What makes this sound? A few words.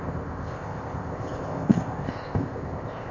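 ambient noise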